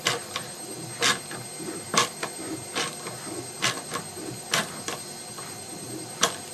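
Ratchet wrench clicking about once a second, with a few softer clicks between, as it is wound back and forth driving a bolt and self-tapping thread insert into a worn hole in an aluminium moped brake plate; the insert is stiff to turn.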